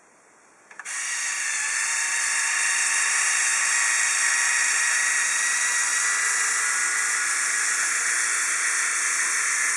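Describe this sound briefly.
Instyler rotating-barrel hair styler's motor running with a steady whine as the barrel spins through a section of hair.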